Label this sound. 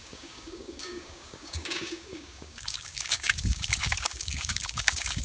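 pouring water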